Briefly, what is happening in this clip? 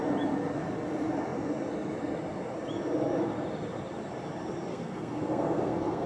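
Wild birds calling.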